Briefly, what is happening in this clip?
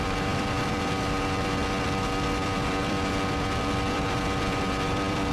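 Yamaha MT-10's crossplane inline-four engine held at high revs near top speed, about 290 km/h, giving one steady, unchanging engine note over a heavy rush of wind.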